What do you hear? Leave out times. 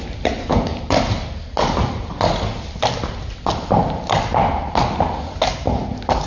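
Friesian horse walking close by on hard ground, hooves clopping in an irregular run of knocks.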